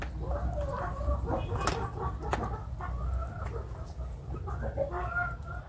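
Young chickens making many short, overlapping calls, with a few sharp taps of beaks on the water trough.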